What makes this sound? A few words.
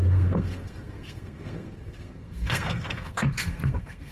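eating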